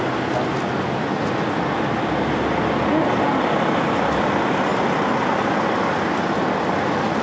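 Steady city street noise of road traffic going by, with a deeper rumble from a passing vehicle around the middle.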